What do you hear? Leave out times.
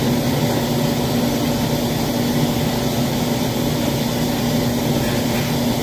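Laundry machines running: a steady mechanical hum with a low drone.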